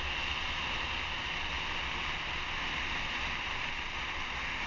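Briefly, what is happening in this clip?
Category 1 flame-jet firework (stadium-torch type) burning with a loud, steady hissing rush of flame. The hiss slowly drops in pitch as it burns.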